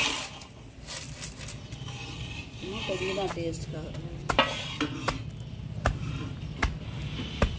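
Kitchen utensils knocking and clattering while food is worked in a vessel, with sharp knocks about every three-quarters of a second in the second half.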